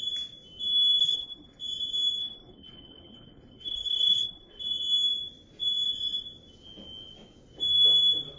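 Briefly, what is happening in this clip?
Smoke alarm sounding a high-pitched beep in repeated groups of three with a short pause between groups.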